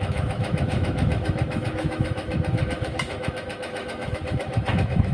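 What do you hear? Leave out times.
Electric stand fan running.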